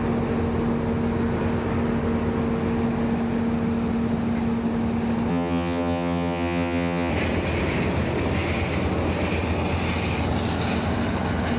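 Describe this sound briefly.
Zmaj 170 RM combine harvester running steadily under load while harvesting soybeans: engine and threshing machinery running together.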